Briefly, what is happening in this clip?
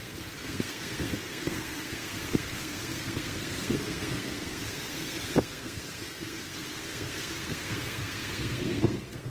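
Storm wind blowing hard, rumbling and buffeting on the microphone, with a few sharp knocks scattered through.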